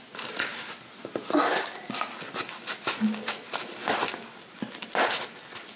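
Sticky frosting-and-powdered-sugar slime being pulled apart and squeezed by hand: a string of small irregular clicks and sticky pulling sounds, with one sharp click about five seconds in.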